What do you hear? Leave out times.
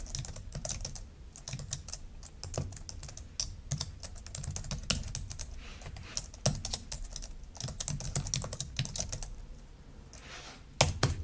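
Computer keyboard being typed on in quick, irregular runs of faint key clicks.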